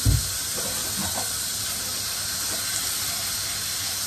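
Chopped garlic sizzling gently in oil in a frying pan, a steady soft hiss. A low thump comes just after the start.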